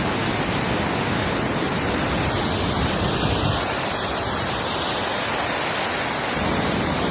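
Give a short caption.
Steady rushing of white-water rapids pouring through a rocky river gorge.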